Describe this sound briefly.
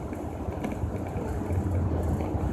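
Steady drone of a semi truck's engine and tyres heard from inside the cab at highway speed.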